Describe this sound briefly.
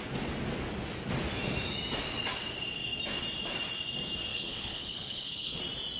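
New York City subway train running, its wheels clicking over rail joints.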